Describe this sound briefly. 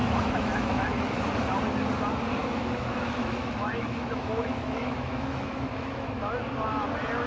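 A pack of street stock race cars lapping a dirt speedway oval: a steady, loud din of many engines under throttle.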